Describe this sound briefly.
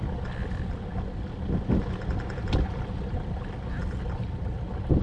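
Boat on the water: a steady low hum and rumble with wind on the microphone, and a few short knocks.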